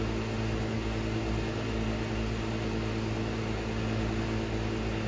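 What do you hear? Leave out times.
Steady low electrical hum with a faint even hiss: room tone.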